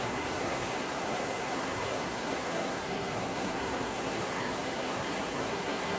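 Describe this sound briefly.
Fast mountain river rushing over rocks, a loud, steady, unbroken rush of white water.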